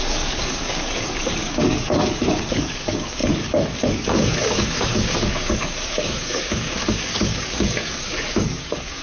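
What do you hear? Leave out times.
Sliced onions sizzling in hot oil in a pot, stirred briskly with a wooden spatula that makes frequent scrapes and taps against the pan.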